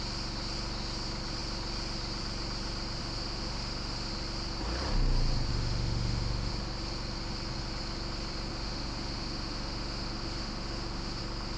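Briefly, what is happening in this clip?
Exhaust of a BMW 116d's 1.5-litre three-cylinder diesel idling at the tailpipe.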